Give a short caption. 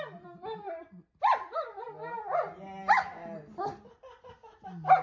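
German Shepherd barking and grumbling in protest at being made to roll over: a string of short barks.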